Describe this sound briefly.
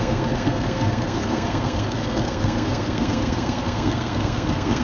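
Steady road noise heard from inside a moving car's cabin in rain: tyres on wet pavement, the engine's low hum and rain on the car, with no clear change throughout.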